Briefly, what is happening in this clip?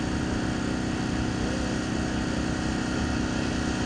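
Portable generator's small engine running at a steady, unchanging speed.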